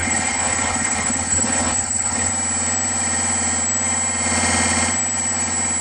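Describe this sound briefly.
3D-printed generator spinning at high speed, a steady mechanical hum with a high whine on top.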